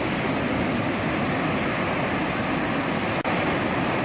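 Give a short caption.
Ocean surf breaking and washing ashore in a steady rush.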